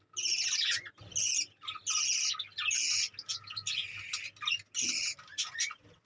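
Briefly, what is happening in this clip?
A flock of budgerigars chirping and chattering.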